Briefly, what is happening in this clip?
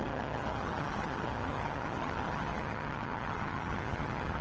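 Busy road traffic going past.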